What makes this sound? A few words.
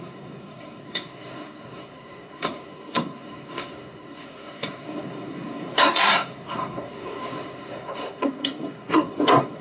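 metal tools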